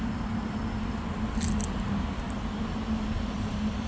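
Steady low mechanical hum of outdoor background noise, with a few faint high ticks about one and a half seconds in.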